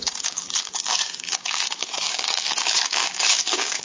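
Foil trading-card pack wrapper being torn open and crinkled by hand: a dense, irregular run of crackles and rustles.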